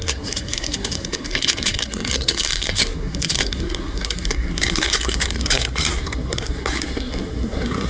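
Hiking boots crunching and scraping on gritty rock in a quick, irregular run of steps, over a steady low rumble.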